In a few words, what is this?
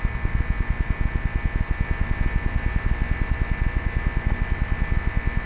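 machine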